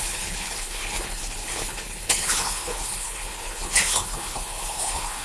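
Chicken and potato curry sizzling faintly in a kadai while a spatula stirs it to keep the masala from catching on the bottom, with two sharp knocks about two and three and a half seconds in.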